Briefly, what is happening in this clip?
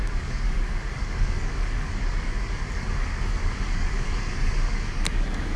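Steady engine and road rumble of a car driving, heard from inside the cabin.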